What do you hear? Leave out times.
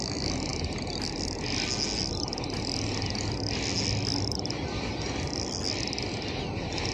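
Insects chirring: a high, hissy chirr that swells and breaks off in uneven pulses.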